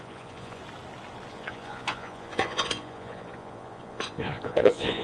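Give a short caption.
A metal pot handled against a plastic colander with a few sharp clinks and knocks.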